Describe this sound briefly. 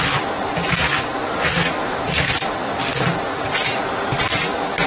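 Plastic spatula scraping and spreading ice cream mixture across the frozen metal plate of an ice cream roll maker.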